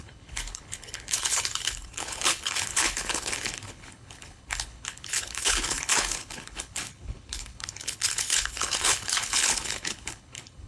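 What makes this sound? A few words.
foil wrapper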